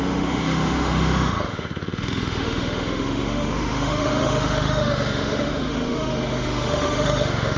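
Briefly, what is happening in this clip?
Homemade go-kart's small engine running hard as the kart spins donuts on dirt, its pitch wavering up and down with the throttle and dipping briefly a few times.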